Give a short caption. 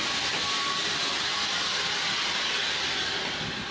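Vehicle driving over paddock tracks, heard from inside the cab as a steady run of engine and road noise.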